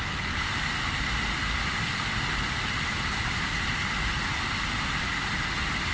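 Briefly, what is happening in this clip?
Small stream bubbling and running steadily over rocks, with a steady high-pitched hum on top.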